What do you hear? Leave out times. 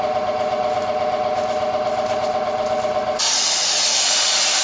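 Air compressor motor running with a steady hum.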